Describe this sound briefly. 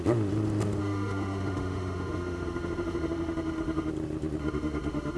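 Kawasaki Ninja ZX-6R's inline-four engine with an aftermarket exhaust, riding in traffic: the revs rise and fall gently several times with throttle roll-offs and pick-ups.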